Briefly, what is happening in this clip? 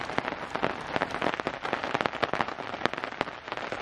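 Heavy rain falling on the roof of a Dodge Sprinter camper van, heard from inside: a dense, steady patter of countless drops on the metal.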